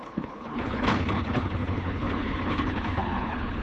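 Honda VFR's V4 engine catching on a bump start, running steadily for about three seconds, then dropping away near the end as it dies again. The bike keeps quitting because its charging system has failed.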